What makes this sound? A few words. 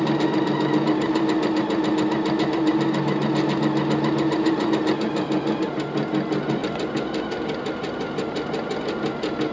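sewing machine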